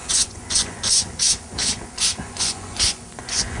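Oven cleaner squirted from a spray bottle in quick repeated bursts, about three short hisses a second, onto a table saw blade to soften built-up wood pitch.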